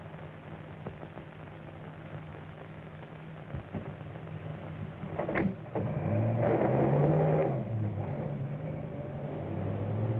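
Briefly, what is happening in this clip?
An early-1930s car's engine running steadily.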